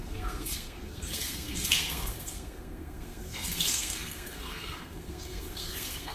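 Handheld shower head spraying water and splashing, a hiss that swells and fades every second or two as the spray is moved about.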